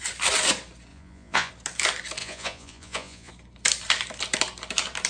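Crinkling, crackling handling noise with rapid clicks, in three bursts: craft supplies being handled on a countertop.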